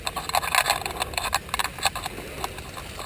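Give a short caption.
Airsoft electric rifle firing several full-auto bursts of rapid shots.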